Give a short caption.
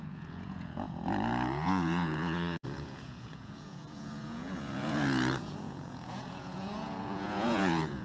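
Motocross motorcycles accelerating hard past close by, engine pitch climbing, breaking at each gear change and climbing again, loudest as each bike goes past. The sound cuts off abruptly several times, jumping from one pass to the next.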